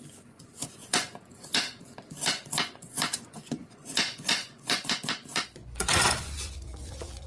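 Kitchen knife dicing peeled apples on a flexible plastic cutting board: a run of sharp knife strokes, a few a second. About five and a half seconds in comes one louder, longer scrape of the blade across the board.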